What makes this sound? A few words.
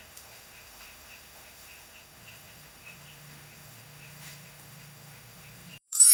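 rain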